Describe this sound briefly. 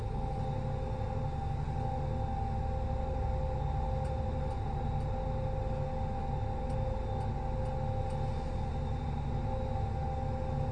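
A party fishing boat's engines running steadily while the boat cruises, a low rumble with a steady whine on top and the rush of water along the hull.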